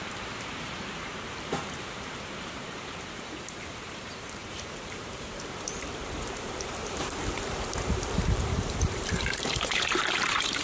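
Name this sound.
trickling water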